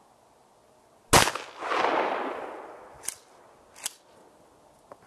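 A single shot from a 12-gauge pump shotgun firing a one-ounce rifled slug: a sharp, loud report about a second in, followed by its echo rolling away and fading over about two seconds. Then come two sharp clacks a bit under a second apart from the pump action being worked, and a couple of small ticks.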